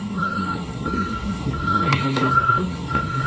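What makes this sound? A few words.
backup alarm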